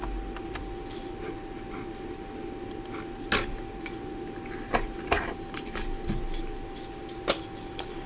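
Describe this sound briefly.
Scattered light clicks and metallic clinks from hand-handling of oysters, an oyster knife and metal pieces on a cloth-covered table, over a steady hum.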